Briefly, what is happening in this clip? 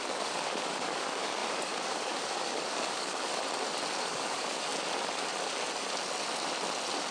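Heavy tropical rain falling steadily, with water pouring off roofs and splashing onto the ground.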